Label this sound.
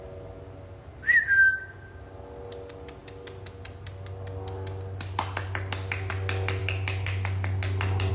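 whistling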